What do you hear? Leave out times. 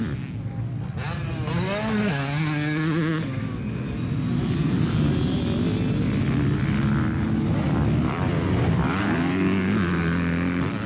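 Motor vehicle engines revving hard, their pitch rising and falling again and again, with more than one engine sounding at once at times.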